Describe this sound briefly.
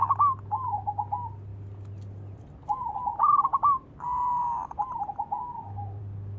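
Zebra doves (perkutut) cooing.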